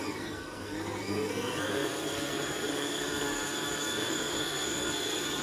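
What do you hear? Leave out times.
Stand mixer's electric motor kneading bread dough in a stainless steel bowl. It starts suddenly.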